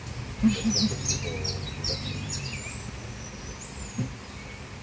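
Birds chirping: a quick run of short, high, falling notes about half a second in, then a rising whistle, over a low steady rumble.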